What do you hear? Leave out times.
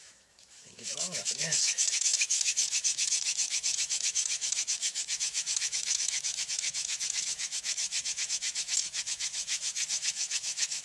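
Hand-drill friction fire: a short wooden spindle spun rapidly back and forth between the palms, grinding in a charred socket of a wooden hearth board to work up an ember.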